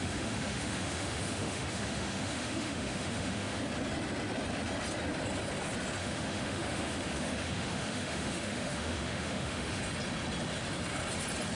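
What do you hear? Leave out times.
Freight train of tank cars rolling past: a steady, loud rumble and clatter of steel wheels on the rails.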